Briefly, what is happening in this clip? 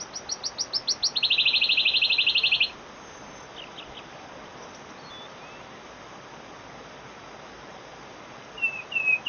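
Wood warbler singing: a run of ticking notes that speeds up into a shivering trill.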